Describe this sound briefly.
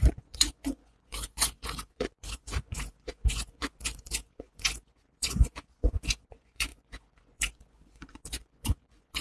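Close-miked eating sounds of rice eaten by hand.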